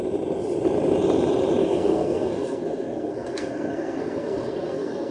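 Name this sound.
gas burner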